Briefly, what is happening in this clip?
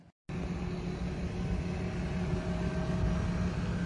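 Car engine running low as its tyre rolls over cardboard cream cartons.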